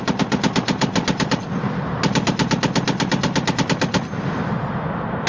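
M2 Browning .50 caliber heavy machine gun firing in bursts, about nine shots a second. There is a two-second burst shortly after the start, another about two seconds in, and a short one beginning near the end, with the report echoing across the range between bursts.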